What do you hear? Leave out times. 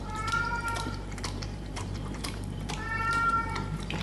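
A dog in a plastic cone eating from a metal bowl, with many small clicks and knocks of muzzle, cone and bowl. Five short, high whimpers come through it.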